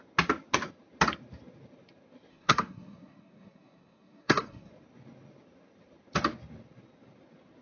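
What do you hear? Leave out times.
Sharp mechanical clicks from a fruit machine being played quickly.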